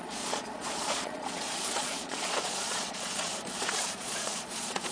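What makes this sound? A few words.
scratching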